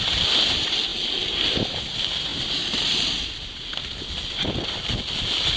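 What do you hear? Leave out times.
Wind rushing over the microphone of a skier moving downhill, with skis hissing and scraping over packed snow in irregular strokes.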